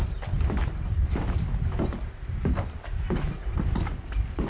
workum, het zool: marina, berth h - the city, the country & me: marina berth
short soundwalk over marina berth
the city, the country & me: august 1, 2012